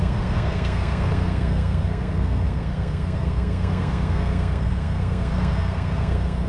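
A heavy machine's engine running with a steady low rumble, without distinct knocks or clanks.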